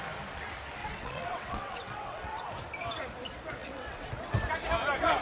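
Basketball arena game sound: a steady crowd murmur with faint voices, and a basketball bouncing on the hardwood court, with a few short thuds about four and a half seconds in.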